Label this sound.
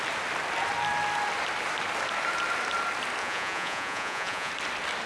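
audience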